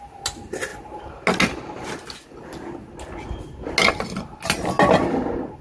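Oyster shells clacking against each other and a stainless steel bowl as an oyster is picked out of it: a few sharp separate clacks, the loudest about one and a half seconds in and again about four seconds in.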